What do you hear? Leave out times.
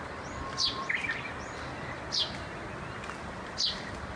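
Birds calling.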